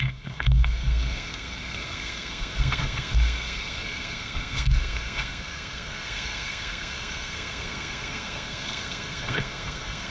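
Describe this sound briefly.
Kayak paddling inside a sea cave.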